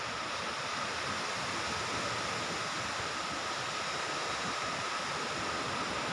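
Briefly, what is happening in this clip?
Ocean surf breaking steadily on a sandy beach: a continuous wash of waves with no single crash standing out.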